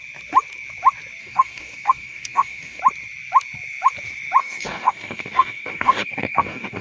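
White-breasted waterhen (ruak-ruak) calling a monotonous series of short rising 'kook' notes, about two a second. A steady high insect drone sounds underneath.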